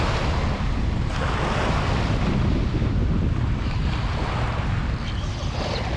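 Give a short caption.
Small waves washing up onto a sand-and-pebble beach, the hiss of the wash swelling and fading several times, over a steady low rumble of wind on the microphone.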